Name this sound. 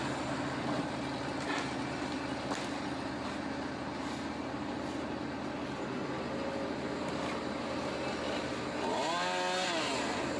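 chainsaw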